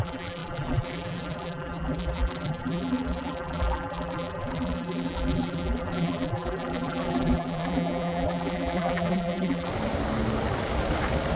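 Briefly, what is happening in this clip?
Motorbike taxi riding through city traffic: its engine running and rising in pitch a few times as it speeds up, over a steady rush of road and traffic noise.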